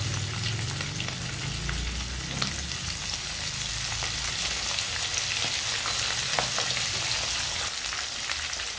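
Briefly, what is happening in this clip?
Breaded whole mojarras frying in hot oil in a nonstick pan: a steady sizzle.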